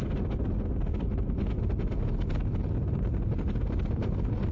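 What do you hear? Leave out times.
Airbus A330 cabin noise during the landing rollout: a loud, steady low rumble from the landing gear rolling on the runway and the engines.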